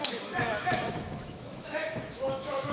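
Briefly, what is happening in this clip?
Men's voices calling out around a boxing ring.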